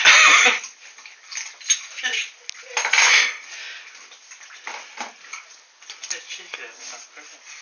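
Crackling and small clicks of a snack packet being handled while food is shared out, with a loud burst just after the start and another about three seconds in.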